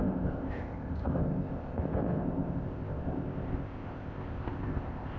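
Bellagio fountain shooters firing: three deep booms as water is blasted skyward, the first right at the start, then about a second and two seconds later, over a steady low rumble of water.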